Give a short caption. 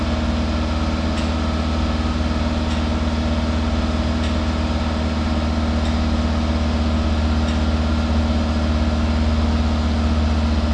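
Toyota 2SZ-FE 1.3-litre four-cylinder engine idling steadily at the exhaust, with a deep even hum. It has just had a WAKO'S RECS intake-cleaner treatment and is burning off the cleaner.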